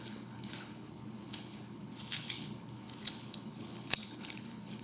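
Small plastic toy pieces and packaging handled close to the microphone: scattered crinkles and light clicks, with one sharp click about three and a half seconds in.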